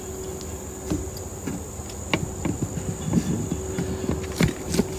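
Insects trilling steadily at a high pitch, with scattered rustling steps on dry leaf litter from about a second in.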